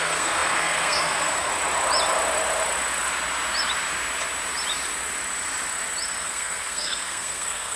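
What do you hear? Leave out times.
Insects chirping at dusk.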